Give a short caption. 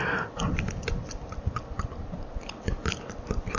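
Close-up ASMR mouth sounds into a microphone.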